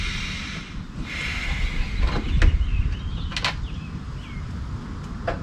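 Scattered light clicks and small scrapes of a hand screwdriver working the Phillips screws out of the plastic headlight trim on an NA Mazda Miata, over a steady low rumble. Faint high chirps come in about two and a half seconds in.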